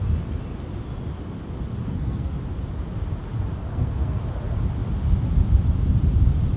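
A small bird's short, high chip notes, repeating about once a second, over a steady low rumble of wind on the microphone.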